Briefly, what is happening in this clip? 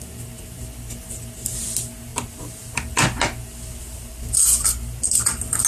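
Hands working a plastic Play-Doh mold and the freshly molded dough.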